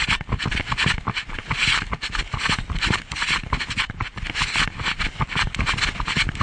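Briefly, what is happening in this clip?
Footsteps and leafy branches brushing and scraping against the camera while walking through dense, wet undergrowth: a dense, irregular rustling over a low rumble on the microphone.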